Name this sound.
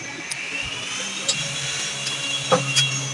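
motor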